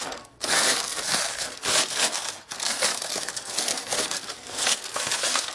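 Parchment paper being wadded up and crumpled by hand: a dry, irregular crinkling with short breaks about a second and about two and a half seconds in.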